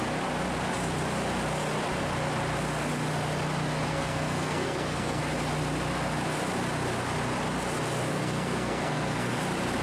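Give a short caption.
Steady drone of running machinery with a constant low hum, unchanging throughout.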